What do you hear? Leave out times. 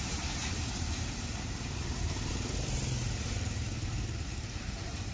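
Train of ballast hopper wagons rolling slowly past on new track: a steady low rumble and rattle of wheels and spreading stone.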